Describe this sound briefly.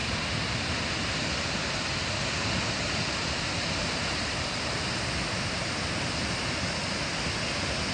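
Large waterfall plunging into its pool: a steady, loud rush of falling water.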